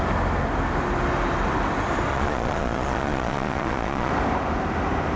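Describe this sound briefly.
Steady rumble of heavy vehicles and machinery working a container terminal.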